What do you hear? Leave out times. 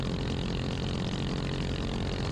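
179cc single-cylinder snowblower engine on a Coleman CC100X mini bike running hard at about 40 mph with no exhaust pipe fitted, over wind and road noise. The engine note shifts abruptly a few times.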